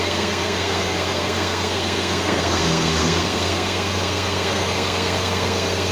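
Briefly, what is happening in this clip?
Engine and hydraulics of a container side loader running.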